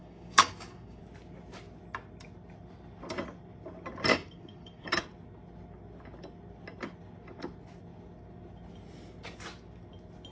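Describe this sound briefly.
Metal clicks and knocks from a hand-lever arbor press and steel ring-reducing die as a copper coin ring is pressed down into the die and worked in and out.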